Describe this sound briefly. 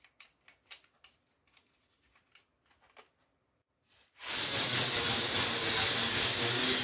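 Corded angle grinder grinding down a proud weld seam on a steel car wing.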